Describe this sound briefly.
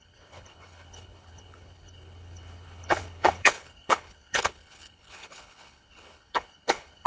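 Steady high-pitched drone of forest insects, with scattered sharp clicks and knocks in clusters.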